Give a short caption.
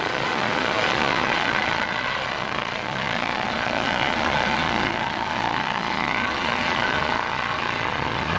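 Eurocopter EC155 twin-turbine helicopter on its landing approach, descending: steady rotor and turbine noise with a constant whine.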